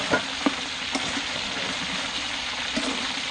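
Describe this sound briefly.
Chicken pieces with greens sizzling as they stir-fry in a metal frying pan, the hiss growing gradually louder. A metal spatula knocks and scrapes against the pan now and then as the food is turned.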